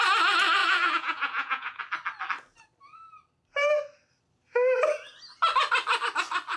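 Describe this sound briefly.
Two men laughing hard in long bursts of belly laughter with quick pulsing breaths.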